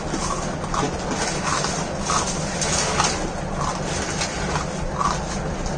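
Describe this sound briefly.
Several people eating instant noodles straight off plates with their mouths, with irregular slurping, sucking and smacking noises and a few short muffled vocal noises.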